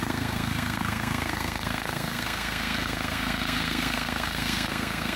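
Yellow Eurocopter EC135 air ambulance helicopter running on the ground, its turbine engines and rotor going steadily with a fast rotor beat, waiting to lift off.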